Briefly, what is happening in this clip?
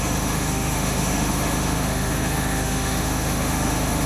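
Ducar SM310 portable band sawmill running steadily, its engine and band blade working through a board.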